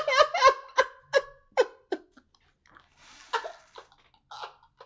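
A man laughing hard: a run of short bursts that grow weaker over the first two seconds, then breathier laughs with gasps.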